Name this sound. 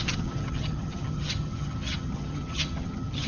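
footsteps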